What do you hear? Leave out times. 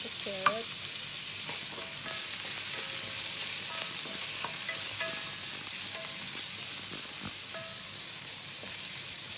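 Diced meat and carrots sizzling in a nonstick pan, stirred with a wooden spatula that knocks and scrapes against the pan now and then, with a few sharper knocks.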